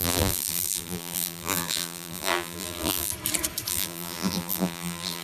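A Yorkshire terrier's claws clicking irregularly on a hard floor as it walks, with a heavier knock about a third of a second in.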